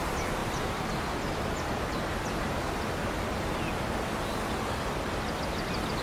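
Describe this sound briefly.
Steady outdoor background rumble of distant traffic and wind, with a few short bird chirps.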